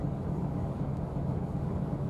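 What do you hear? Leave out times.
Steady low drone of a ship's engine underway, with rushing wind and water noise.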